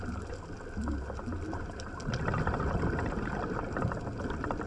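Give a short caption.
Underwater ambience picked up through a camera's waterproof housing: a steady, muffled rush and gurgle of water.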